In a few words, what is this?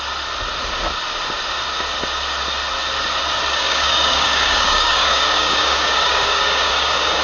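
diesel railcar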